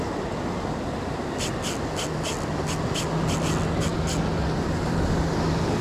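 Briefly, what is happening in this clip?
Ocean surf breaking and washing over a rocky, pebbly shore, a steady rushing sound.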